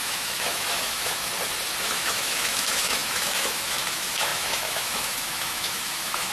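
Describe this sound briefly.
Food sizzling steadily in a frying pan on the stove, an even hiss throughout.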